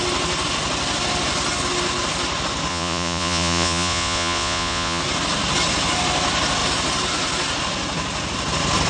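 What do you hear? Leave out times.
Homemade bandsaw mill running steadily while its blade rips old teak into boards, with the drive's steady machine drone throughout.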